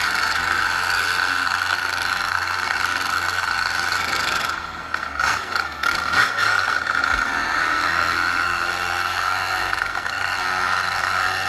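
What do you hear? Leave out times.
Small moped engine running steadily at riding speed, its pitch wavering.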